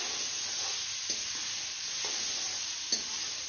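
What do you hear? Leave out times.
Boiled vegetables sizzling in hot oil in a metal kadhai, stirred with a spoon that knocks and scrapes against the pan at scattered moments over a steady frying hiss.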